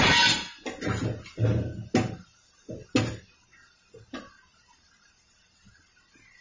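A person coughing hard once, then clearing the throat and coughing several more times in short bursts over the next four seconds. Oil sizzles faintly underneath as food deep-fries.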